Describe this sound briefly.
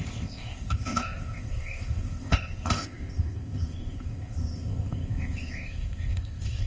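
Kitchen utensils being handled: two scraping swishes early on.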